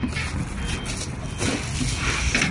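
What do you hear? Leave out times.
Hand unpacking: a cardboard product box opened and a clear plastic bag rustling and crinkling around a plastic grain dispenser.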